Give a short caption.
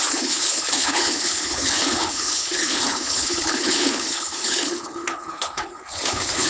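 Jets of milk squirting from a water buffalo's teats into a steel bucket during hand-milking.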